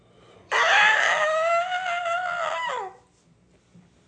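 A single loud rooster crow, about two and a half seconds long, starting suddenly, holding one pitch and dropping at the end.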